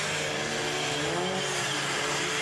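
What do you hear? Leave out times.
Car doing a burnout: the engine revs up and down at high revs while the spinning tires squeal and hiss against the pavement.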